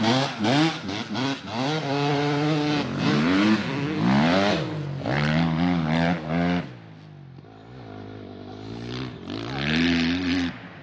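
Dirt bike engines revving hard, the first a Yamaha YZ250 two-stroke passing close. The pitch climbs repeatedly as the bikes accelerate through the gears. The sound drops back about seven seconds in, then revs up loud again near the end before falling off suddenly.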